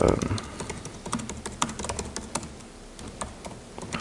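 Typing on a computer keyboard: a run of light key clicks at irregular spacing as a short line of text is typed.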